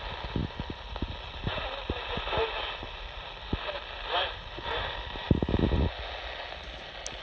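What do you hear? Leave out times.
Handheld CB radio tuned to channel 19 (27.185 MHz AM), its speaker hissing with receiver static. Faint, broken bits of distant voice-like signals come through, and there are a few louder bursts of noise.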